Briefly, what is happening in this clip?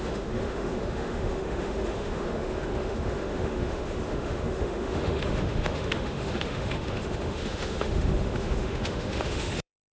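Wind buffeting the microphone over the rolling of bicycle tyres on road and towpath.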